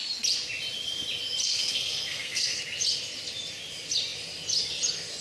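Several songbirds singing in trees: short, sharp high notes repeating every half second or so, with a rapid trill and a held high note in the middle.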